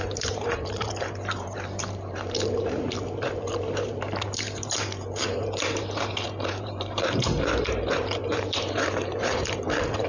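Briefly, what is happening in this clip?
Close-miked eating sounds: a person chewing mouthfuls of rice mixed by hand with fried small fish, with many short wet clicks and smacks and some crunching, over a steady low hum.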